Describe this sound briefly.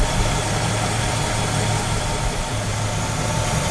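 The 1959 Chevrolet Biscayne's original 283 two-barrel V8 idling steadily.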